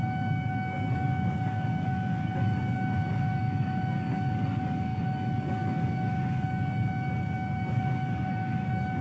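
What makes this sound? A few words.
crossing alarm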